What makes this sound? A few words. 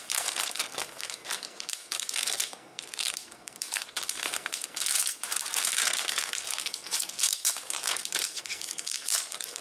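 plastic film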